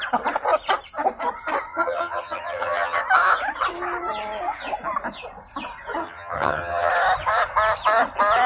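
A flock of hens clucking continually as they feed, many short calls overlapping one another.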